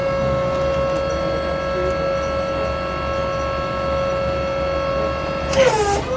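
Electric forklift's motor whining steadily at a high pitch with many overtones as the forks are worked; twice near the end the pitch dips sharply and comes back up.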